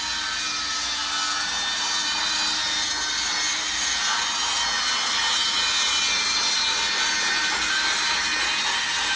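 Toy Christmas train running steadily around its track, its motor and wheels making a continuous whirring noise that gets a little louder past the middle.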